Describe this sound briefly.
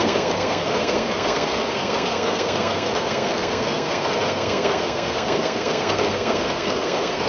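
Steady rain falling on tiled roofs and dripping from the eaves.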